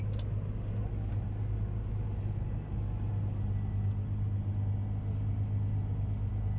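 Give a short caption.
Valtra tractor's diesel engine running steadily while packing a silage clamp, heard from inside the cab.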